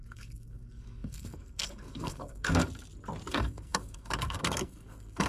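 Water splashing and dripping with irregular knocks and rattles as a small bream is netted beside an aluminium boat and brought aboard, a cluster of louder splashes and knocks about two and a half seconds in and again near the end.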